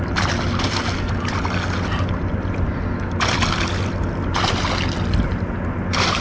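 A steady low mechanical hum, like a distant motor, runs throughout. Four short bursts of hissing noise, each about half a second to a second long, are laid over it.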